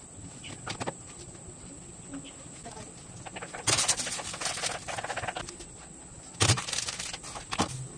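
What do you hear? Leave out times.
Carrot being grated on a plastic grater with metal blades.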